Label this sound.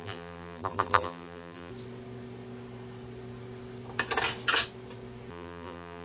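kitchenware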